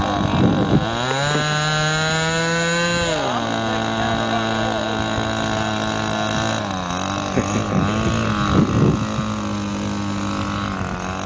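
Small model-airplane engine on a radio-controlled lawn-mower-shaped plane running. About a second in it revs up to a high steady pitch. A couple of seconds later it drops back and runs steadily at a lower throttle, easing down a little more later on.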